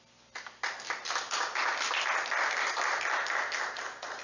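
Audience applauding: a few claps about half a second in, quickly building into dense clapping that peaks midway and dies away near the end.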